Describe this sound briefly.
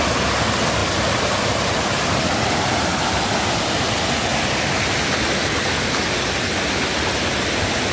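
Steady rush of floodwater pouring over a concrete dam overflow below culvert pipes, swollen by heavy overnight rain.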